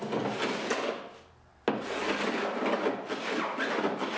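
Block plane shaving the wooden strips of a strip-built kayak hull with quick, repeated rasping strokes, fairing the hull by knocking down the high edges between strips. One run of strokes dies away, then a second run starts abruptly about one and a half seconds in.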